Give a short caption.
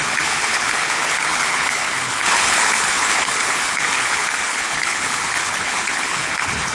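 Large theatre audience applauding.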